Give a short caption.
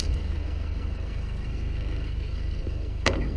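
Zetor 7745 tractor's four-cylinder diesel engine idling steadily.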